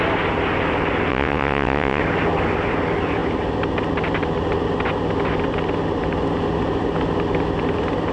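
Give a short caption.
Diamond DA40 single-engine light aircraft's engine and propeller running steadily at climb power, heard inside the cockpit as a constant drone with airflow hiss.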